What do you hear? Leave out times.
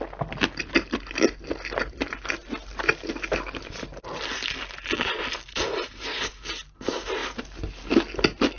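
Close-miked chewing of a crispy fried chicken burger: dense wet crunches and crackles of breading.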